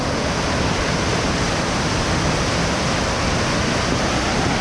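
Whitewater rapids of a waterfall rushing over boulders: a loud, steady, even rush of water.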